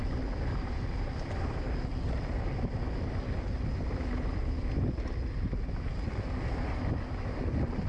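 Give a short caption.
Wind buffeting the action-camera microphone and tyres rolling over rocky dirt singletrack as a mountain bike rides downhill at speed.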